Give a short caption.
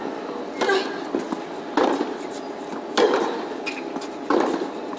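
A tennis rally on a hard court.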